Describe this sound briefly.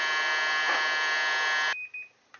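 Hot-air rework station blowing onto the circuit board to desolder the burnt CN3704 charging IC.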